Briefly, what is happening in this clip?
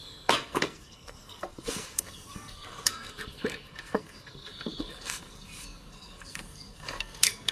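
Clanks and knocks of metal and wood as a portable gas cylinder, its hose and a ring burner are handled and a frying pan is set on the burner atop a wooden barrel.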